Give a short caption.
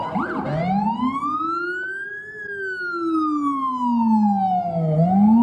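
Police sirens wailing as units pass, in slow rise-and-fall sweeps.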